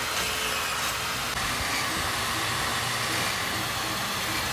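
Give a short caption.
Electric drill running steadily under load, its bit grinding into the metal of a bicycle rim's parts: a continuous hissing grind with a faint wavering whine.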